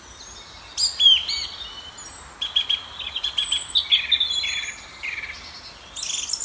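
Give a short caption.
Birds chirping: many short, high calls and quick downward-sweeping chirps repeating throughout.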